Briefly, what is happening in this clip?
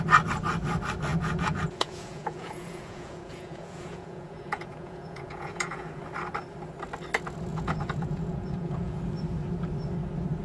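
A grinder with a cutting disc runs loudly on the steel spanner.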